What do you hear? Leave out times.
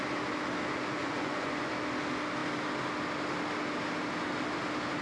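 Hydroelectric turbine-generator set running steadily at full speed (1000 rpm) under load, delivering about 820 kW. It makes a loud, even rushing noise with a steady hum that does not change.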